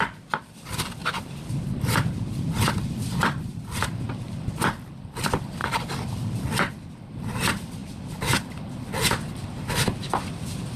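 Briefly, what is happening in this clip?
Chef's knife slicing a Korean radish into thin rounds on a wooden cutting board, the blade knocking sharply on the board with each slice.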